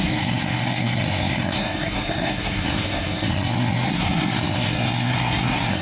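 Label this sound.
engine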